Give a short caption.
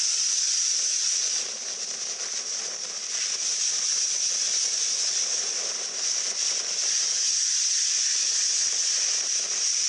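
Steam hissing steadily from low down around the cylinders and wheels of the LMS Princess Coronation Pacific 46233 Duchess of Sutherland as it stands.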